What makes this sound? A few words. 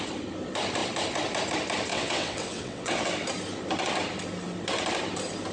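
spatula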